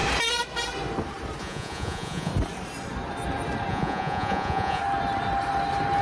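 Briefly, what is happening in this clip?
Riding in an open electric rickshaw.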